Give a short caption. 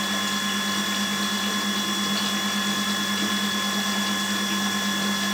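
Electric pump of a radiator-flushing machine running steadily with a constant hum, while sludge-blackened flush water pours from the discharge hose into a toilet bowl.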